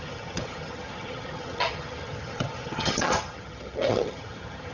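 Scattered clicks and knocks of small hand tools being handled on a workbench while wires are trimmed, the loudest a short clatter about three seconds in.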